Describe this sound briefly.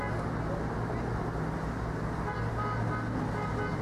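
Heavy city street traffic at an intersection: cars and taxis driving past with a steady road noise. Engines rise in pitch several times as vehicles pull through.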